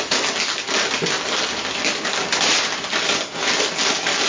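Paper wrapping being handled and torn open, a continuous crinkling and rustling made of many quick crackles.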